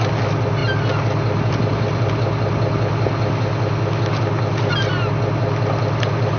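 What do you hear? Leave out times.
Inboard engine of a lobster boat running steadily underway: a constant low drone, with the wash of water and wind over the hull.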